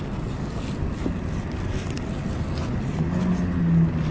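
Wind buffeting the microphone, a steady low rumble, with a brief low hum around three and a half seconds in and a dull knock of handling just before the end.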